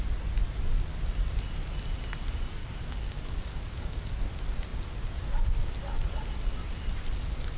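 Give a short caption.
Outdoor ambience of a man digging with a shovel in leaf litter and soil: an uneven low rumble on the microphone, with scattered faint ticks and a few brief faint chirps.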